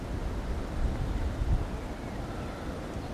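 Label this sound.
bird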